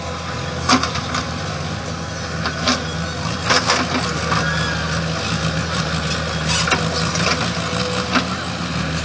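JCB backhoe loader's diesel engine running steadily while its rear bucket digs into loose soil, with irregular sharp knocks and clatter from the bucket and arm.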